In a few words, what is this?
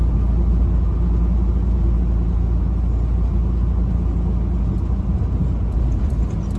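truck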